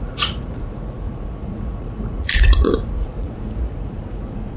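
Snow crab leg shell cracking and clicking under the fingers in a few sharp snaps, loudest in a short cluster of crackles about halfway through.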